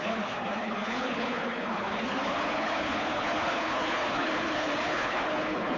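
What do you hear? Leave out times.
Two midget race cars' four-cylinder engines at full throttle on a dirt oval.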